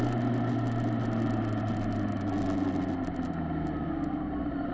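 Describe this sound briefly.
Kawasaki ZX-10R's inline-four engine heard from on the bike.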